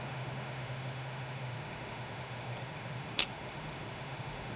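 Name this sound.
tweezers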